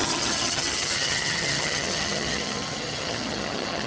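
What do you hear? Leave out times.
Jet airliner's engines.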